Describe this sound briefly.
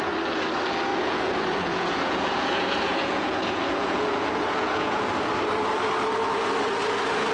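Engines of several dirt-track racing trucks running at speed around the oval, a steady loud drone whose pitch drifts up and down as the trucks pass.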